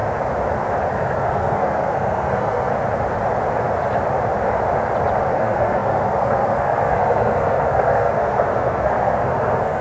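Distant E217-series electric train crossing a long steel truss bridge: a steady far-off rumble that swells a little in the middle and eases toward the end.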